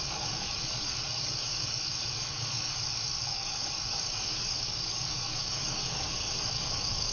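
Storm wind and heavy seas around a bulk carrier: a steady hiss with a low rumble underneath, growing a little louder near the end as a wave breaks over the bow.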